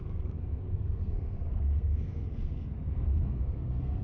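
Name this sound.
bus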